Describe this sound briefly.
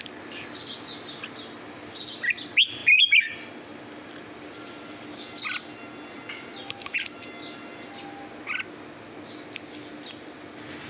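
Red-whiskered bulbul singing: a string of short, sharp chirping notes throughout.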